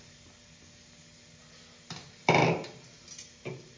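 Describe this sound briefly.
Slotted spatula knocking and scraping against a non-stick frying pan as bathua leaves are stirred, in scattered short clatters.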